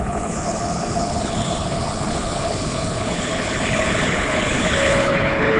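Electric passenger train pulling into an underground station, a steady rumble growing louder with a whine that falls slowly in pitch as the train slows.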